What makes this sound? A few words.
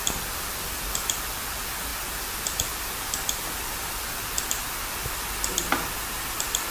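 computer mouse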